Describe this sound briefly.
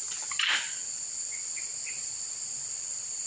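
Steady, high-pitched chorus of insects.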